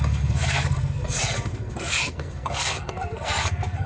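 Large knife blade scraped repeatedly across the end grain of a wooden chopping block, clearing it of fish scraps: about six rasping strokes, roughly one every 0.7 s. A steady low hum runs underneath.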